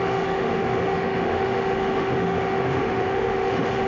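Steady room hum: an even mechanical drone with two constant tones over a low noise floor, unchanging throughout.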